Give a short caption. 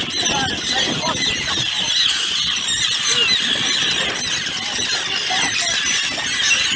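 A breeding colony of mostly common terns.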